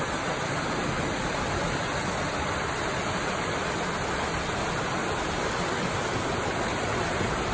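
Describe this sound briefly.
Muddy rain floodwater rushing down a small rocky cascade into a pool: a steady, even rush of water.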